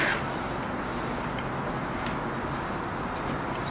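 A brief scrape right at the start, then low steady room noise with a few faint light clicks.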